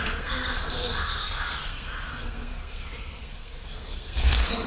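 Wild birds singing a run of quick, down-slurred chirps, over a constant low wind rumble on the microphone. A gnat's buzz fades out just after the start. Near the end the rumble grows louder, with a few clicks.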